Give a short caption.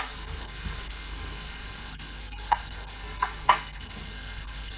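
Wooden spatula scraping diced carrots off a plate into a frying pan, with a few separate knocks.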